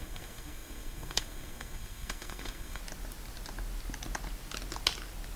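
Typing on a computer keyboard: scattered, irregular keystrokes, with two louder clicks, one about a second in and one near the end.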